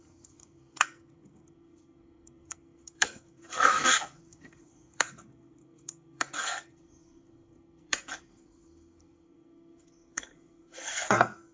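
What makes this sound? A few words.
spoon on pot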